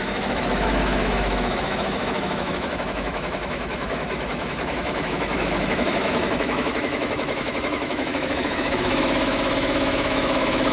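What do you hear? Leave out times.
Brother PR1055X ten-needle and PR670E six-needle embroidery machines stitching together, a rapid, even rattle of needle strokes that runs on without a break.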